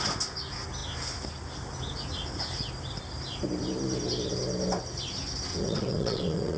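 Domestic tabby cat growling, two long drawn-out growls in the second half, a possessive growl as it guards a sparrow it has caught. Small birds chirp over and over in the background.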